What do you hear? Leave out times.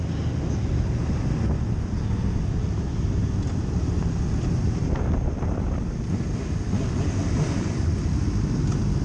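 Motorcycle riding at speed: a steady low engine note buried in heavy wind noise on the camera microphone.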